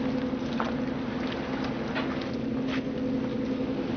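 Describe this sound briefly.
Steady engine drone, a constant low hum with an even pitch, with a few faint clicks over it.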